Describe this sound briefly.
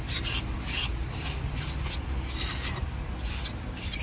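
Steel trowel scraping and rubbing over wet cement on the inside walls of a cast cement planter, in many short repeated strokes.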